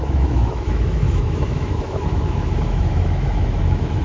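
Ford F350 Super Duty's 6.4 L Power Stroke V8 turbodiesel running as the truck rolls slowly, a steady low rumble heard from inside the cab.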